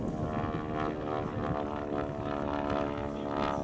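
North American Harvard (T-6 Texan) flying overhead: the steady drone of its Pratt & Whitney R-1340 nine-cylinder radial engine and propeller, holding an even pitch.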